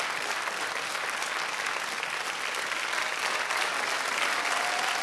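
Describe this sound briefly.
Theatre audience applauding steadily after the performance.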